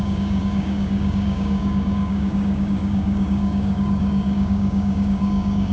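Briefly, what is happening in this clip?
Steady low machine hum with a strong single pitch.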